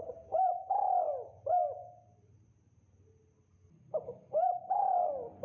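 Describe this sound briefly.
Spotted dove (tekukur) cooing in about seven repeated phrases, each a quick run of several notes.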